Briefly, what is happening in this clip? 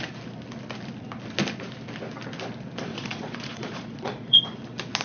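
A knife cutting and scraping through the plastic wrapping of a package, with crinkling plastic and irregular scratches and taps.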